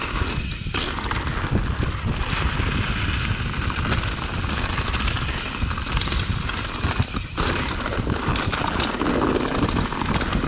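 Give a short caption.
Mountain bike being ridden over rocky dirt singletrack: a continuous crackling and rattling of tyres on dirt and rocks and the bike clattering, with a steady low rumble of wind on the microphone.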